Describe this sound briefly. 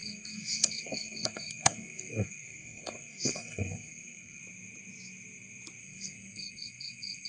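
Night insects such as crickets trilling steadily.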